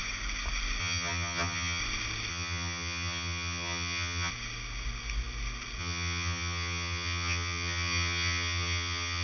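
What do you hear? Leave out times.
Water rushing and splashing along the hull of an International 14 skiff under sail, over a low rumble of wind on the microphone. A few light knocks come early.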